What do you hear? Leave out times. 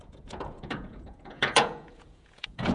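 Metal clicks and clunks as a padlock is unlocked and taken out of a stainless steel lock box.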